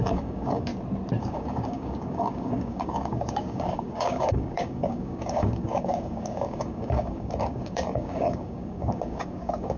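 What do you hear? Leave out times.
Serrated knife blade scraping, clicking and knocking irregularly against a pearl oyster's shell as it is pried at to force the shell open.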